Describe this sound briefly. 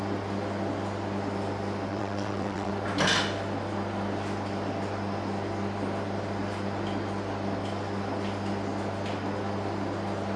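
Steady low machine hum.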